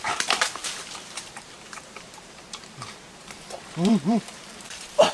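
Leaves rustling and branches creaking and snapping as a man climbs through a tree. About three and a half seconds in come two short calls in quick succession, each rising and falling in pitch, louder than the rustling.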